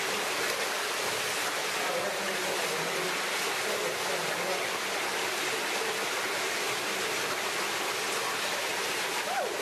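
Cave stream water rushing over rock: a steady, loud hiss of running water that cuts off suddenly near the end.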